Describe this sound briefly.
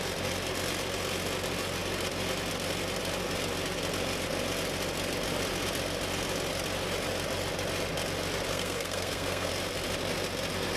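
John Deere 8960's Cummins six-cylinder turbo diesel running steadily just after a cold start, with an exhaust leak that the owner points out.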